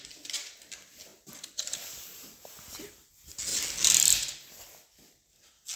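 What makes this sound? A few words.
fur rubbing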